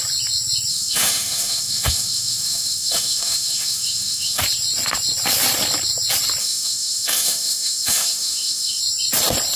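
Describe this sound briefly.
A steady high insect chorus of crickets or cicadas.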